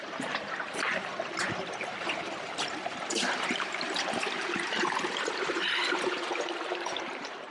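Shallow stream trickling over gravel, with a few footsteps in the water and on the stones.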